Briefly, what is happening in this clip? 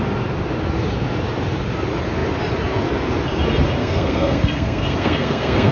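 Boeing 737-800 on approach with gear down, its CFM56 jet engines giving a steady rumble as it nears overhead.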